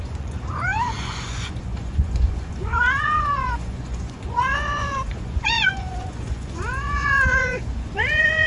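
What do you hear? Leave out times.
Domestic cat meowing again and again, more than a dozen calls. The first few are long and drawn out.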